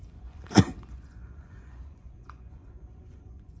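A man's single short, sharp cough, about a second in.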